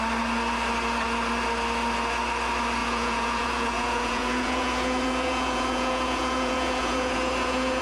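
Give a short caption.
Countertop blender running steadily, grinding soy sauce with ginger, onion and garlic into a marinade.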